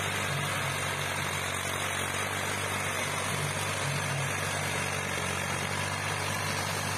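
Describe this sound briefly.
New Holland 3630 tractor's three-cylinder diesel engine lugging under heavy load as it drags two loaded sugarcane trolleys through mud.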